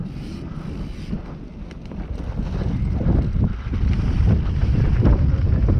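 Wind buffeting an action camera's microphone and mountain bike tyres rumbling over grass as the bike rolls downhill. It grows louder as the bike gathers speed, with scattered knocks from the bumpy ground.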